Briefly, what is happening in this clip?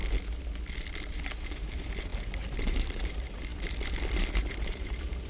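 Hardtail mountain bike rolling fast over a dirt and gravel trail, with tyre crunch and the bike and camera mount rattling over bumps. Constant low wind buffeting on the on-board camera's microphone.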